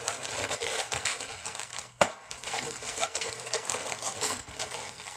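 Inflated latex modelling balloons rubbing against each other as an orange 260 balloon is worked through the middle of a balloon figure, giving a continuous crackly rubbing, with one sharp snap a little over one and a half seconds in.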